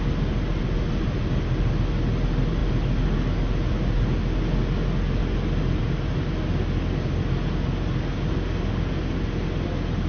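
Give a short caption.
Cabin sound of a 2016 New Flyer XDE60 articulated diesel-electric hybrid bus running.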